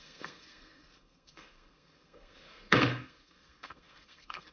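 A rag rubbing over a chainsaw fuel tank, then one sharp knock about three seconds in as the tank is set down on the workbench.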